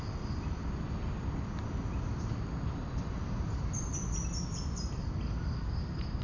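A bird calls a run of about eight short, high notes, each a step lower than the last, over a steady low rumble and a faint steady high whine.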